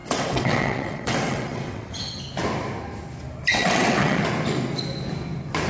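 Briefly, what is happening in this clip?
Badminton rackets hitting a shuttlecock back and forth in a fast doubles drill.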